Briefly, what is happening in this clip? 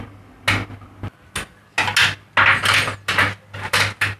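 Irregular rustles, scrapes and knocks of close handling, with a steady low electrical hum underneath.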